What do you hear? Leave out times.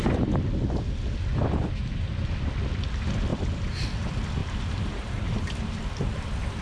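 Wind buffeting the microphone of a handlebar-mounted camera while cycling: a heavy, gusting low rumble over a steady hiss of traffic on wet roads.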